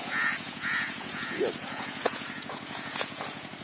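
Crow cawing: four short caws in the first two seconds, over a steady low, pulsing drone, with a few sharp clicks later on.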